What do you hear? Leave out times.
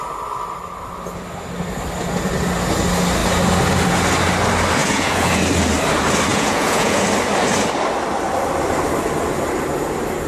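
Great Western Railway Class 158 diesel multiple unit passing close by.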